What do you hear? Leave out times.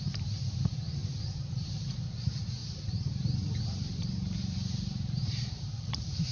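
Outdoor forest ambience: a steady low murmur with a continuous high, pulsing buzz above it, a few faint short squeaks and occasional light clicks.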